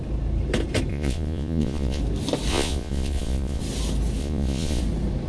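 Low, steady rumble of a car's idling engine heard inside the cabin, with a few light clicks and a brief rustle as someone shifts in the seat.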